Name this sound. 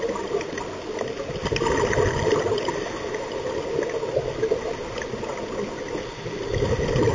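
scuba bubbles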